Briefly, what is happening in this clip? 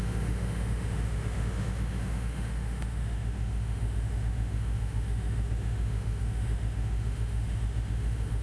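A car ferry's diesel engines running steadily, heard on the open vehicle deck: a loud, even low rumble with a fast throb.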